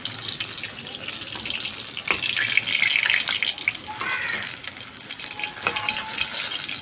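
Brinjals frying in hot oil in a metal kadhai: a steady sizzle with fine crackling. The steel spatula gives a few scrapes and clinks against the pan as the brinjals are turned.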